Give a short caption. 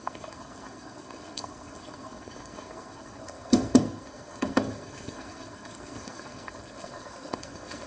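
Chicken curry gravy simmering in a pot, with a spatula stirring and knocking against the pan now and then.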